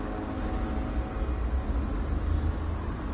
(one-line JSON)
{"title": "Main train station, Maribor, Slovenia - maribor2012 landmark: cona a", "date": "2012-06-19 13:06:00", "latitude": "46.56", "longitude": "15.66", "altitude": "271", "timezone": "Europe/Ljubljana"}